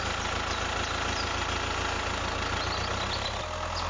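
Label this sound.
tractor engine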